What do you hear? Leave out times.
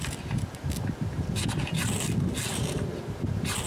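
Short scraping strokes, repeated at irregular intervals, from working at fatwood tinder to light a fire.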